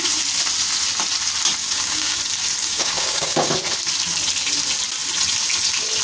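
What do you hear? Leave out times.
Raw chicken pieces sizzling in hot oil with onions and green chillies in a steel karai, stirred with a metal spatula. The sizzle is steady, and the spatula scrapes and gives a couple of sharper knocks against the pan.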